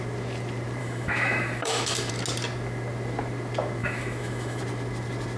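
Paintbrushes handled at the painting table: a short scraping rustle, then a quick cluster of light wooden clicks and clatters as brushes knock together, a few single ticks, and another brief rustle, over a low steady hum.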